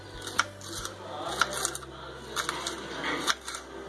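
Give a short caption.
Kitchen knife slicing a green bell pepper into strips on a wooden cutting board.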